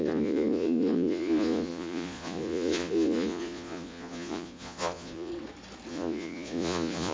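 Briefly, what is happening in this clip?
Domestic pigeons cooing.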